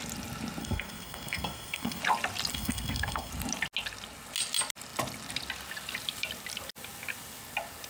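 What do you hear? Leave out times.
Batter-coated corn dog frying in shallow oil in a skillet.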